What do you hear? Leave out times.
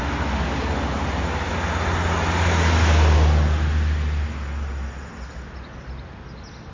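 School bus engine and road noise heard from the front seat of a 2023 IC CE bus.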